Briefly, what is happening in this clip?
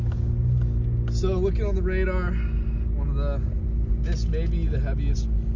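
A car driving on a wet, snowy road, heard from inside the car.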